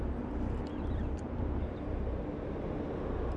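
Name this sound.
boat engine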